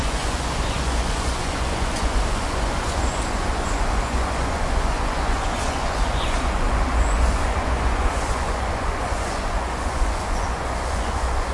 new jewish cemetary
flies in the trees of the cemetary Olšany. Not far from the grave of franz Kafka